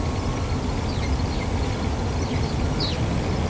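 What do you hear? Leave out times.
Outdoor background.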